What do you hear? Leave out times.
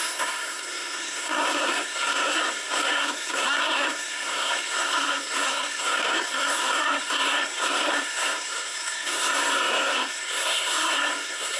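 Wood lathe running while a tool works a spinning live edge maple bowl.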